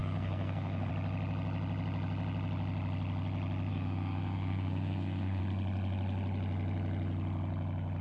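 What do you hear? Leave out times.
2019 Dodge Charger R/T's Hemi V8 cold-starting after sitting four days: the starter cranks briefly.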